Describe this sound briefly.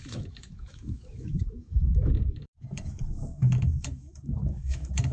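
Indistinct voices over an uneven low rumble, with scattered short clicks.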